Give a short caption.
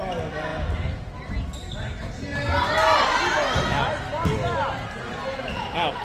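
Basketball game in a gym.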